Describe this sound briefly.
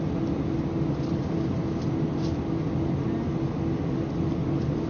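Airbus A319 cabin noise from a window seat over the wing during descent: the steady rush of the engines and airflow with a constant low hum, unchanging throughout.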